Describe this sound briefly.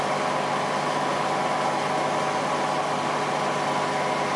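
An engine running steadily, a constant drone that holds the same speed throughout.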